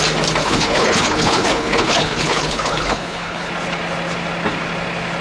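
Crane truck running, with rapid irregular mechanical clattering and rattling over a steady engine hum. The clattering stops about three seconds in, leaving only the steady hum.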